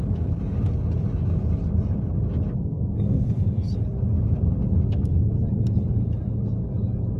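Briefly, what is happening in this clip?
Road noise inside a vehicle's cabin while driving on a rough dirt two-track: a steady low rumble of engine and tyres, with scattered small knocks and rattles.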